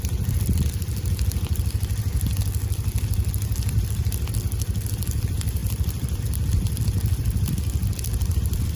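Low flames of a prescribed fire burning through dry leaf litter, crackling with many small pops over a steady low rumble.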